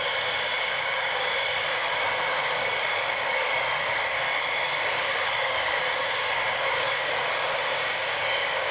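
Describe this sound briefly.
Jet engines of a Tupolev Tu-154 whining steadily as the airliner taxis.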